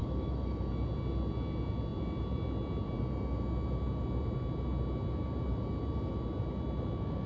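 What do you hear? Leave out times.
Cabin noise of a Boeing 737 MAX 8 in flight, heard from a window seat near the engine: the CFM LEAP-1B turbofans run with a steady deep rumble and a thin, steady high whine.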